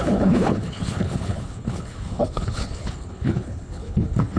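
A nylon carry bag being handled and unzipped: soft rustling with a few scattered light knocks, clustered near the end.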